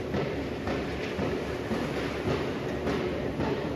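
Plywood factory machinery running: a steady low hum with a faint steady tone, and irregular clanks and knocks about every half second to a second.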